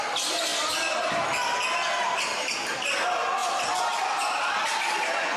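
Basketball bouncing on a hardwood gym floor as a player dribbles, with repeated sharp thuds over the chatter and shouts of a crowd.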